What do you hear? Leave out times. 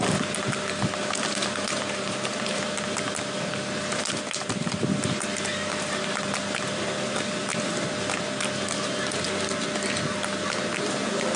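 Glossy pink slime being squeezed, poked and stretched by hand, making irregular sharp clicks and crackling pops.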